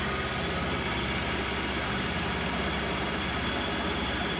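Milling machine running, its end mill cutting a notch into steel box section: a steady machine drone with a rapid, even pulsing from the cutter.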